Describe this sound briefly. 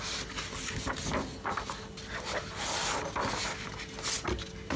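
Paper notebook pages being turned by hand: scattered soft rustles and flicks of paper, with a faint steady hum underneath.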